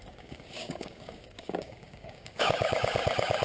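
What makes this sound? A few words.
airsoft gun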